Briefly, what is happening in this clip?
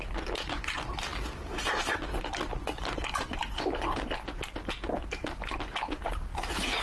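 Close-miked eating sounds: a person biting into and chewing frozen ice-cream bars on sticks, a dense, steady run of crunches and wet mouth clicks over a low steady hum.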